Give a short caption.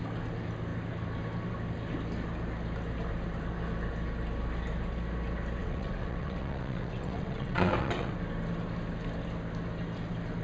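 Reef aquarium equipment running steadily: pump hum with the wash of circulating water.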